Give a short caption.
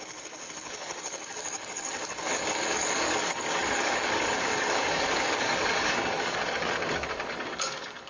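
Metal lathe running, turning the outside diameter of a cast flywheel.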